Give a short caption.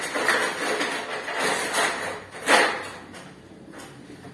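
Someone rummaging off-camera to fetch a utensil: a string of rustles, scuffs and knocks, ending in one sharp click, the loudest sound.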